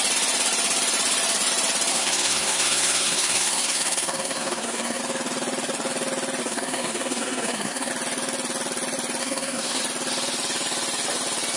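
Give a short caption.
Engine-driven circular sawmill blade ripping through timber, a loud high hiss over the steady engine drone.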